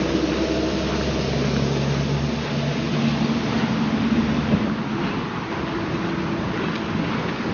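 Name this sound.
vehicle engine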